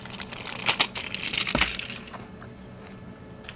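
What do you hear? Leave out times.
Small hard plastic parts clicking and clattering in irregular clusters as a Duplo elephant is handled and fitted onto a toy train's truck.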